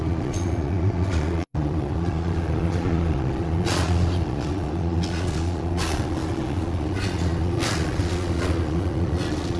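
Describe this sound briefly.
Steady low background rumble and hum, with a few brief soft rustles of fingers handling fishing line.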